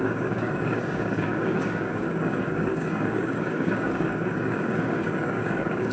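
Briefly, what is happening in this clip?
Gas stove burner running under a steel wok of heating oil.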